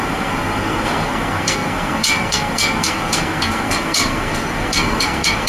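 A run of light, sharp metallic ticks, about four a second, each with a short high ring. They begin about two seconds in, pause briefly a little past four seconds, then resume. Under them is a steady low hum and hiss from the bench equipment.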